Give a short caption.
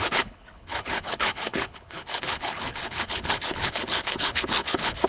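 Folding hand saw cutting through a birch branch in quick back-and-forth strokes.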